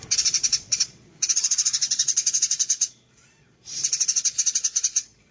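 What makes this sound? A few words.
tree sparrow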